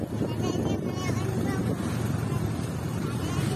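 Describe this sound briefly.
Suzuki motorcycle engine running steadily while it pulls a passenger sidecar (becak motor) along a road, heard from the sidecar with wind and road noise.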